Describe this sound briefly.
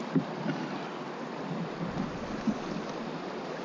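River water rushing over a shallow riffle beside an inflatable boat, a steady hiss.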